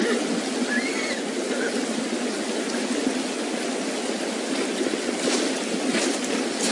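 Recreated soundtrack of a creek rushing steadily, with a short horse whinny at the very start and a few sharp clicks near the end.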